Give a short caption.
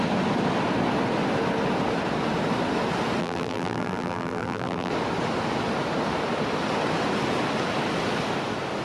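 Steady rushing wash of sea surf on the beach.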